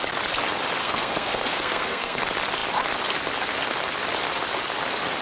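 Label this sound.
rain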